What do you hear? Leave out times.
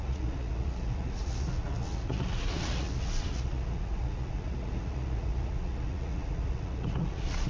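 Steady low engine rumble of a stationary car, heard from inside the cabin by a dashcam.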